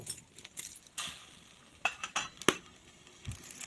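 A metal ladle clinking against an aluminium kadhai as a curry is stirred: a few separate sharp clinks over the first three seconds, then quieter.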